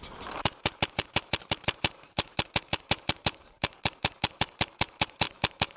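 Paintball marker firing rapid strings of sharp pops, about eight shots a second, in three bursts with brief pauses about a second and a half and two and a half seconds in.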